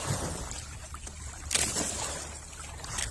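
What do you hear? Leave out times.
Water lapping and sloshing against the hull of a small boat in irregular swells, with a few light knocks, over a steady low rumble.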